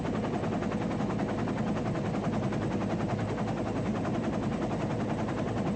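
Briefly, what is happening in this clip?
Helicopter running on the ground with its rotor turning: a fast, steady rotor chop over the turbine's noise.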